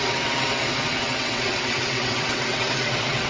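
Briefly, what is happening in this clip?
Angle grinder running against a steel pipe-to-flange weld with a steady whine.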